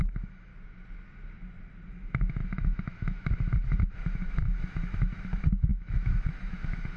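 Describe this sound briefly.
Mountain bike clattering and rattling over a rough dirt forest trail, with a steady low rumble of tyres and bumps.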